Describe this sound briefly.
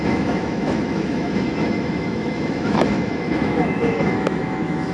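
Steady cabin noise inside a Boeing 747 climbing after takeoff: the jet engines and rushing air make an even noise with a few steady tones running through it.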